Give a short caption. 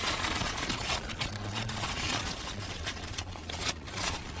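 Takeout bag and paper wrapping crinkling and rustling as a sushi burrito is unwrapped and handled, in many small irregular crackles.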